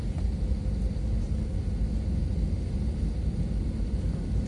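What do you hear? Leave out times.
Cabin noise of an Airbus A320-family airliner landing.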